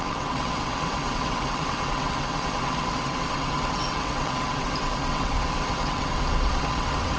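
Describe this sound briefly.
A steady, machine-like hum and hiss.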